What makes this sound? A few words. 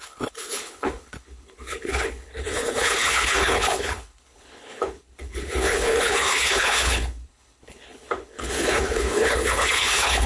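sanding block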